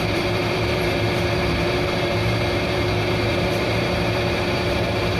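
Room air conditioner running: a steady hum with a few constant tones over it, unchanging throughout, with a couple of faint light ticks.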